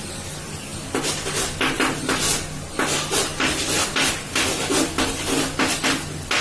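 Chalk writing on a blackboard: a run of short, irregular taps and scrapes as numbers are written, starting about half a second in and stopping near the end, over a low steady hum.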